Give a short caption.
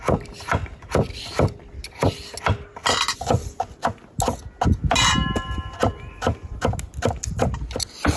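Knife chopping carrots on a wooden cutting board.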